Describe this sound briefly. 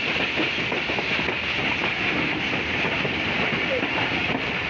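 Passenger train coach running along the track, heard from its open door: a steady rumble and rattle of the wheels, irregular clicks over rail joints and points, and a constant hiss.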